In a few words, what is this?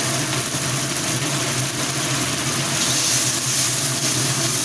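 sizzling gravy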